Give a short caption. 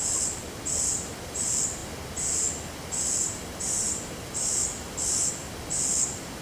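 Common cuckoo fledgling begging for food from its European robin foster parent.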